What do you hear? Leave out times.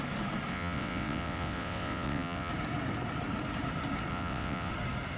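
Ride-on miniature railway train running along the track: a steady rumble of the locomotive and its wheels on the rails.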